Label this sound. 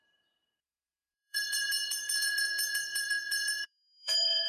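bell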